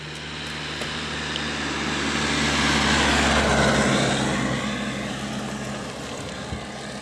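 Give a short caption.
A small hatchback car drives past.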